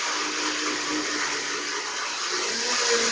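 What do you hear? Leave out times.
High-powered blender with a 2-horsepower motor blending frozen fruit and juice: quieter.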